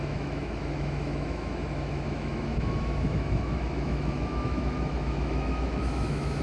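Vossloh G2000 diesel-hydraulic locomotive's engine running steadily, then about three seconds in a thump and the engine note deepens and grows louder as it is throttled up to haul a loaded freight train away, with a faint whine slowly rising in pitch.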